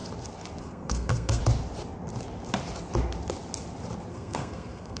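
Hands squeezing, pressing and stretching homemade Elmer's glue slime on a wooden tabletop: scattered small sticky clicks and pops, with a few soft thuds in a cluster about a second in and again around three seconds.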